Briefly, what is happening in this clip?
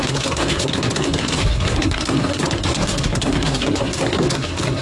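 Heavy rain pelting the roof and windshield of a car, heard from inside the cabin: a dense, steady patter of countless drops.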